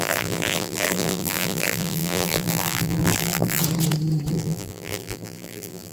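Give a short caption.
Ripe bitter melon being torn open and its seeds pulled out by hand, giving irregular crackling and tearing sounds.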